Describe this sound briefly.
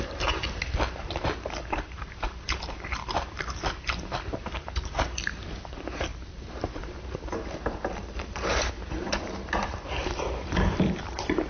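Close-up eating sounds: chewing and crunching food.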